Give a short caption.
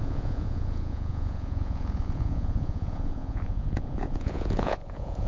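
Bajaj Pulsar 150 motorcycle engine running on the move, under heavy wind rumble on the microphone.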